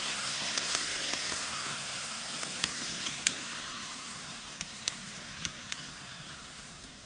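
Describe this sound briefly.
TOMIX N-gauge model train, a Kintetsu 80000 series Hinotori six-car set, running on its track: a steady hiss of the wheels and motor with irregular sharp clicks as the wheels cross rail joints.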